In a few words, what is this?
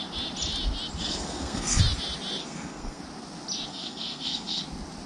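animal call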